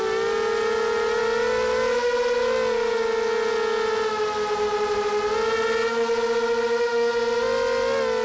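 Brushless motors and propellers of a QAV250 racing quadcopter, heard from the camera mounted on it: a loud steady whine with several harmonics, its pitch dipping a little around the middle and climbing back with the throttle.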